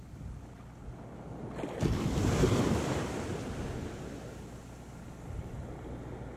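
Small surf wave breaking and washing up over the sand: the rush swells about one and a half seconds in, then fades slowly as the foam spreads. Wind rumbles on the microphone throughout.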